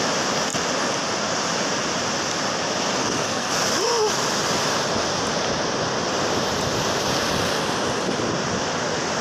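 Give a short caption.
Heavy surf of a rough sea, waves breaking and washing in close to shore as a steady rushing wash.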